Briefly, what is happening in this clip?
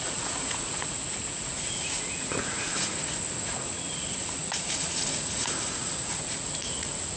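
Insects droning with a steady, high-pitched buzz.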